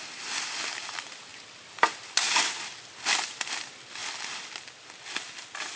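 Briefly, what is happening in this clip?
Dry sticks cracking and snapping, with leaves and undergrowth rustling, as branches are broken off and gathered by hand.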